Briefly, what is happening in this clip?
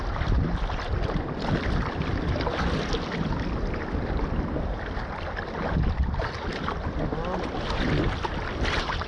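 Choppy sea water sloshing and slapping right at the microphone, with wind buffeting it and irregular splashes throughout.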